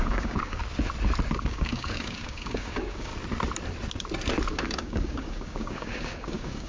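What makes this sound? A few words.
mountain bike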